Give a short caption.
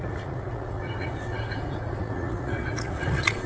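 Cat chewing dry kibble.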